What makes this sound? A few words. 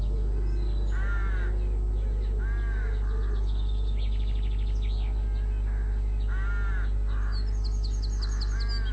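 rook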